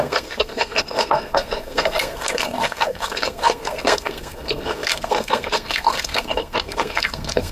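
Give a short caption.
Close-miked eating sounds of a person chewing mutton curry and rice: wet smacking and a dense run of sharp mouth clicks throughout.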